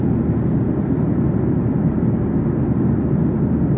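Steady cabin noise of a jet airliner in cruise: an even, low rush of engine and airflow noise heard inside the cabin by the window.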